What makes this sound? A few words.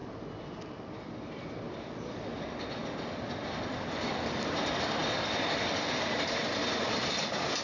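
metro train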